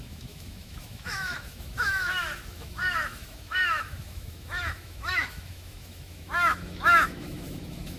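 Crows cawing: about nine hoarse caws, some single and some in quick pairs, the loudest pair near the end.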